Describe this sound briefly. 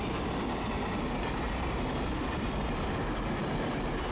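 Container freight train wagons running past close by: a loud, steady rumble and clatter of wheels on rail. It fades as the last wagons go by.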